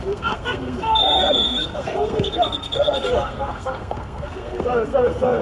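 Players and onlookers shouting across an open football pitch, with a referee's whistle giving two steady, high blasts from about half a second in, stopping play.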